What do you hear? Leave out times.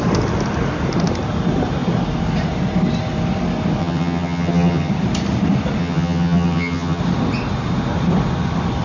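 A moving train's steady running rumble, heard from inside the carriage, with occasional light knocks.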